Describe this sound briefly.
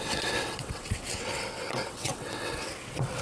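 A metal scraper blade scraping and prying under a plastic skylight flange, breaking it loose from old self-leveling lap sealant. Continuous scraping with irregular sharp clicks and crackles as the sealant lets go.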